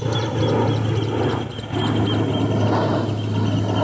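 Aircraft flying overhead on approach to a nearby airport, a steady distant drone.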